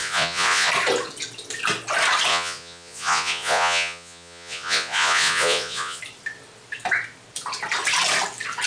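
Bathwater splashing and sloshing in a filled bathtub as a cat is held and washed by hand, in irregular bursts.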